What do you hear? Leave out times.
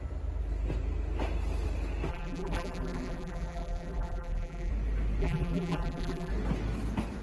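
Locomotive-hauled passenger carriages rolling slowly past with a heavy low rumble and repeated wheel clicks over rail joints and points.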